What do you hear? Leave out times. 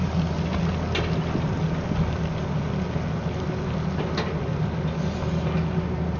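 Tata Hitachi Zaxis excavator's diesel engine running steadily under load as the machine digs, with a low hum throughout. A few sharp knocks come from the bucket working the rock and stones.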